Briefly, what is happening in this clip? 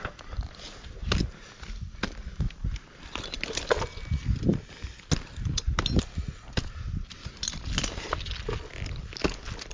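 A tree climber's rigging hardware clinking and jingling, with irregular knocks, thumps and scuffs as he shifts his ropes and his position on the trunk; no saw is running.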